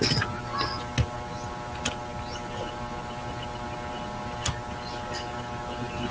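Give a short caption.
Scattered sharp clicks from a computer being operated.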